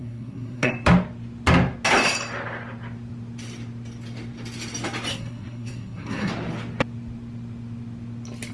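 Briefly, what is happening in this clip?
Glassware and dishes clinking and knocking on a kitchen counter as a glass is set out for ice water.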